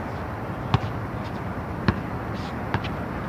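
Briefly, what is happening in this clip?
A basketball bouncing on a hard outdoor court: four separate, unevenly spaced thuds.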